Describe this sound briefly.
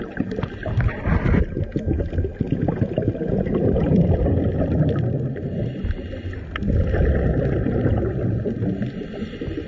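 Underwater sound picked up through a dive camera's housing: a dense, low crackling rumble of water and the scuba diver's exhaled bubbles, gurgling in a few slow surges.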